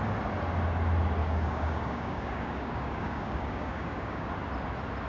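Steady road traffic noise with a vehicle's low engine hum that fades out about two seconds in.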